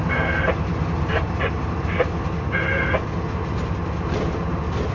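Inside a diesel locomotive cab: steady low rumble of the moving train, engine and wheels on rail, with several short high-pitched tones or chirps during the first three seconds.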